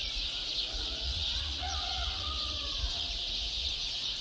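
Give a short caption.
Birds chirping and calling at dawn over a steady high hiss.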